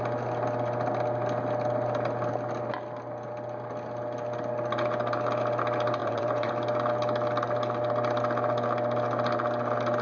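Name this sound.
drill press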